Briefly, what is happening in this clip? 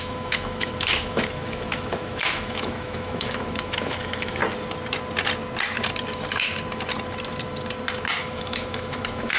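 Transformers G1 Sixshot figure's parts clicking and snapping irregularly as it is transformed by hand into its Jeep mode.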